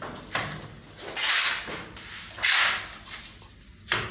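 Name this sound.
trowel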